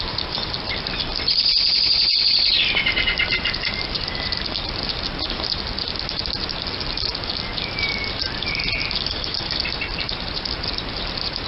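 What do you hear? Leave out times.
European hedgehog crunching dry pellet food from a dish: a steady scatter of small crisp crunches and clicks over a faint hiss.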